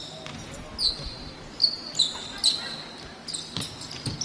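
Basketball shoes squeaking on the hardwood court as players move, a short high chirp every second or so. Two ball bounces thud near the end.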